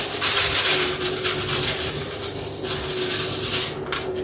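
Granulated sugar poured in a stream from a small bowl into a bowl of flour: a soft, faint hiss that thins out near the end.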